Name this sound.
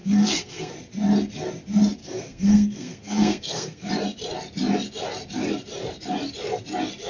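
knife sharpener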